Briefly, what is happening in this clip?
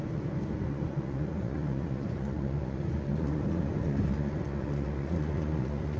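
Road and engine noise inside a moving car at highway speed: a steady low rumble of tyres and engine.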